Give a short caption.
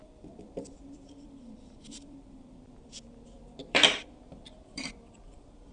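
Steel kitchen knives clinking and scraping against a glass tabletop.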